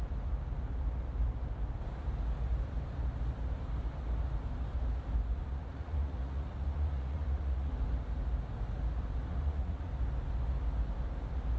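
Steady low rumbling noise, loudest in the deep bass and flickering in level, with no distinct events.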